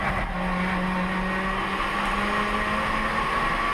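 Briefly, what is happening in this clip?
Race-tuned Honda Brio's L12B 1.2-litre four-cylinder i-VTEC engine running hard at high, fairly steady revs under racing load, heard from inside the cabin.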